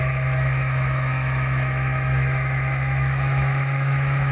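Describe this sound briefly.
Brushless electric motor and propeller of an RC plane running under power, a loud steady whine.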